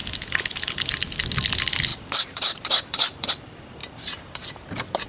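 Fish frying in oil in a metal wok over a wood fire: a dense sizzle and crackle for about two seconds, then a string of short, sharp separate bursts as the wok is handled and tilted.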